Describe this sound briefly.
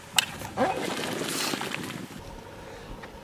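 A metal spoon clinking and scraping against a steel plate and the rim of a large steel cooking pot as thick spice paste is spooned into a simmering stew.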